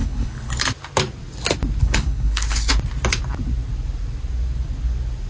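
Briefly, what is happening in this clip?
Paper stickers being peeled off a backing sheet and pressed onto an activity-book page: a run of short, sharp crackles and taps.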